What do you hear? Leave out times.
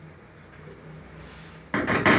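Dishes being handled.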